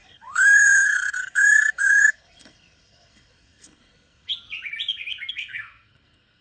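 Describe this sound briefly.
Black-throated laughingthrush calling.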